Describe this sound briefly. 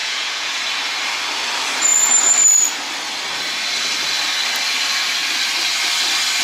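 Hunslet 0-6-0 saddle-tank steam locomotive working past with a train of coaches, a steady loud hiss of steam.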